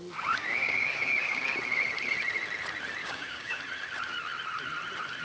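Feeder spinning reel being cranked to bring in a hooked roach, its gears giving a steady whirring whine that slowly drops in pitch.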